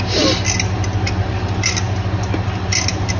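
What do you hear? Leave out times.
A small hex key tightening the retaining pin in a Shield Arms magazine extension on a Glock magazine base: a few sparse, light metallic clicks and handling sounds over a faint steady low hum.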